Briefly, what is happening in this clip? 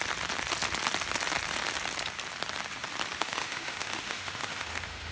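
Rain falling.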